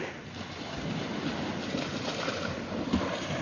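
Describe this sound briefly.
Small waves washing onto a beach, the surf swelling and easing, with some wind noise.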